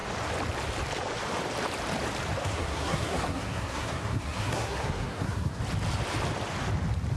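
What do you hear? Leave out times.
Lake waves washing repeatedly onto a sandy beach, the wash swelling and ebbing, with gusting wind and a low rumble of wind on the microphone.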